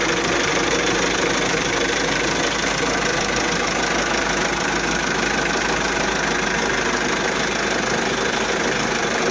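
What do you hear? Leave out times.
Hyundai Galloper 2.5 TDI's four-cylinder turbodiesel engine idling steadily, heard close up in the open engine bay.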